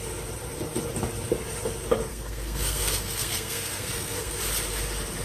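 Masala gravy sizzling and bubbling in a steel pot over a steady low rumble, with a few light clicks of a ladle against the pot about one and two seconds in.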